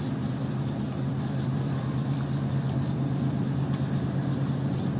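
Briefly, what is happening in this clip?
Heavy truck driving at steady speed: a constant low engine drone with tyre and road noise.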